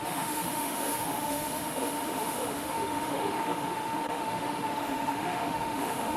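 Steady roar of a gas burner under a large steel wok, with a constant tone running through it, as a metal wok spatula stirs the simmering sesame-oil sauce.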